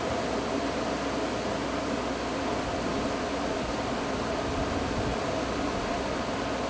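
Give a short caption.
A steady machine-like hum with a few held tones over an even hiss, unchanging throughout.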